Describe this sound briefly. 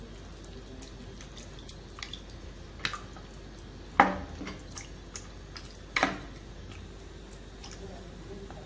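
A spoon stirring chicken in a watery masala in a clay pot, knocking and scraping against the pot's side: scattered single clinks with two longer runs of scraping, a faint hum between.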